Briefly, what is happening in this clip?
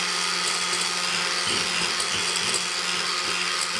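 Electric hand mixer running steadily with a constant motor hum, its beaters whipping egg whites and powdered sugar into meringue in a stainless steel pot.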